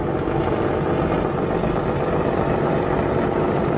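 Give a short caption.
Steady drone of river passenger-launch engines with water noise, under way.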